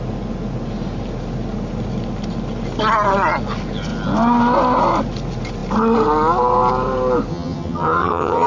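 Bull bellowing: four long, wavering calls, the first about two and a half seconds in, over a steady low background noise.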